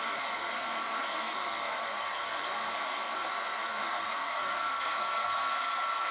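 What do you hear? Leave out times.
Handheld craft heat tool switched on with a click.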